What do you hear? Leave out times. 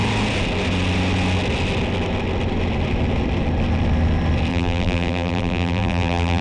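Honda CB750 chopper's air-cooled inline-four engine running under way.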